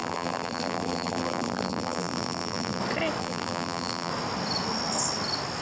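Steady hiss with a faint, high-pitched chirp repeating evenly about every three-quarters of a second.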